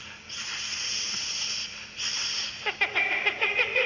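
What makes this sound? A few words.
door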